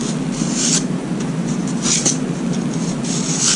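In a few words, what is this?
manicure tool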